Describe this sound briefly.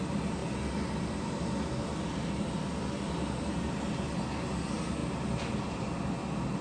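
Gas burner under a large cooking pot, running with a steady roar.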